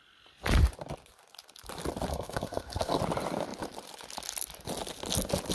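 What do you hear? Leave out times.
Plastic Blu-ray cases being handled up close.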